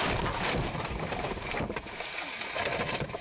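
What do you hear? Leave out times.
Car crash heard from inside the car.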